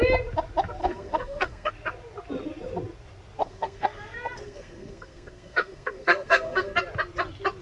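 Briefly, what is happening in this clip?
Chickens clucking, short calls coming on and off.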